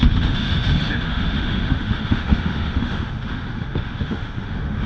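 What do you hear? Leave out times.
Honda outboard motor running as a small inflatable boat motors across choppy sea, with water rushing and splashing along the hull and wind buffeting the microphone.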